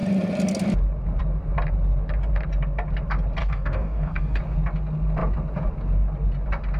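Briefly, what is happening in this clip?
Rally car's engine running at low revs as the car rolls slowly across gravel.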